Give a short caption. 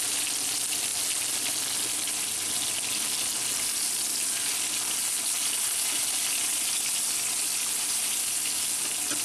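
Flour-dredged veal cutlets frying in vegetable oil and butter in a pan: a steady sizzle.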